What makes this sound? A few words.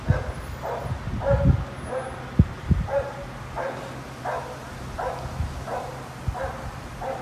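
dog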